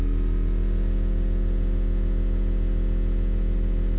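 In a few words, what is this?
subwoofer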